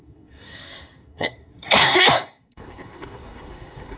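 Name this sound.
sneeze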